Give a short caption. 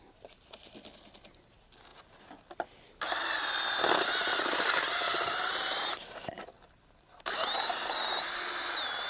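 Cordless drill run in four separate bursts, spinning a boring bit down into pasture soil to pull up soil samples. The first burst holds a steady whine.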